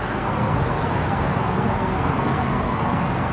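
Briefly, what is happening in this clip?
Steady rush of flowing creek water.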